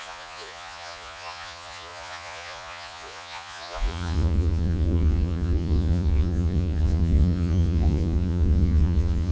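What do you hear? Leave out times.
Running water: a faint trickle.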